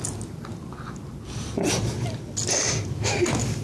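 German Shepherd puppies play-biting each other, with wet mouthing and chewing noises. Three short, louder bursts come in the second half.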